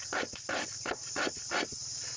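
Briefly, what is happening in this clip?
Cleaver slicing a lemongrass stalk on a wooden chopping board.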